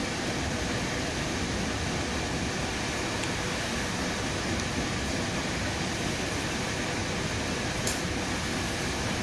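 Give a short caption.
Steady running noise of a commuter train at speed, heard from inside a passenger coach: the wheels rolling on the rails and the car body rumbling, with a few faint clicks.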